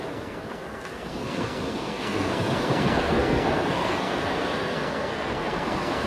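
Small surf breaking and washing up the beach, with wind on the microphone. The wash swells louder about two seconds in.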